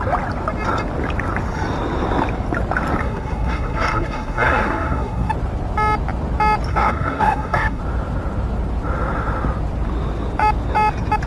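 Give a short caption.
Metal detector giving target signals over a buried object.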